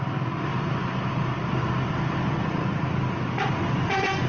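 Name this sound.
bus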